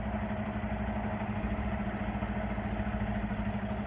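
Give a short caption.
Semi-truck's diesel engine running steadily at idle while the tractor-trailer backs slowly, a low even hum that holds the same pitch throughout.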